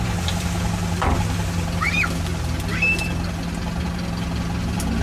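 Off-road 4x4's engine running steadily at low revs, with one loud sharp knock about a second in, then two short high-pitched chirps.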